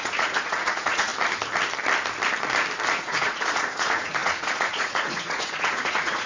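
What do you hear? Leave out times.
Audience applause.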